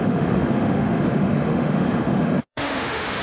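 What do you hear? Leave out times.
Steady, loud drone of an airliner cabin in flight, heavy in the low rumble.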